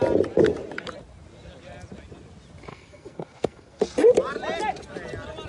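Men's voices calling and shouting across a cricket field, loudest in the first second and again about four seconds in, with a few sharp knocks near the start and a quieter stretch between.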